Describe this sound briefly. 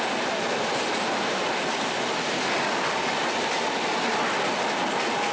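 Passenger coaches of an AC express train rolling past at slow speed: a steady, loud rumble of wheels on rails with some clickety-clack, and a faint thin wheel squeal as the train takes a curve.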